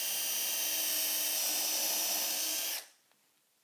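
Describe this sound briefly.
Cordless drill boring a handle hole through a veneered MDF drawer front: a click.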